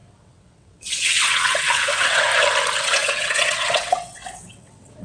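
Chicken stock poured from a pot through a stainless-steel mesh strainer into a glass bowl. A steady splashing pour starts about half a second in, runs for about three seconds, then tapers off.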